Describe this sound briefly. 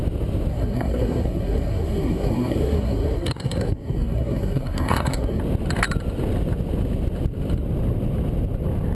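Steady rush of wind over the microphone of a camera on a hang glider in gliding flight, mostly a low rumble.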